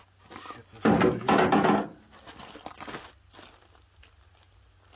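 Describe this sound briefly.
A cardboard box being handled and unpacked.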